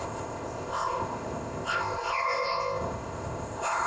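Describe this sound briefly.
Domestic cats meowing.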